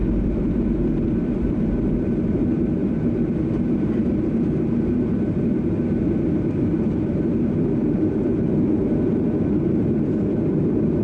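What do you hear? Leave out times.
Steady cabin noise inside a Boeing 737-800 on the ground: the hum of its CFM56 jet engines at low power mixed with air-conditioning hiss, with a faint steady whine above.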